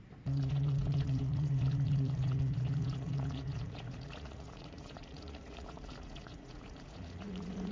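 Thick coconut korma sauce simmering and being stirred with a wooden spoon in a stainless steel pan, with soft bubbling and crackling. A low steady hum runs underneath and shifts pitch near the end.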